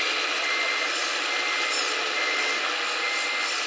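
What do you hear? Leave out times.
Wedico CAT 345D model excavator's hydraulic pump and valves running with a steady whine as the arm works the dirt.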